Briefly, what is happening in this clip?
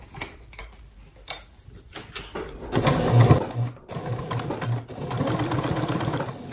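Janome HD9 straight-stitch sewing machine stitching a seam. It runs in three spells with short stops between, and the last spell is the loudest. Light clicks and taps of fabric and clips being handled come before the stitching starts.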